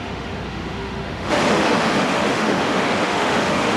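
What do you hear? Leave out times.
Rushing sea noise of a warship's bow cutting through the waves, swelling gradually.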